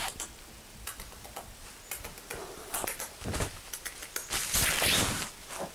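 Siberian kitten scrambling and pouncing on a bed, its paws and claws rustling and scratching the duvet in scattered short bursts, with a longer, louder rustle near the end.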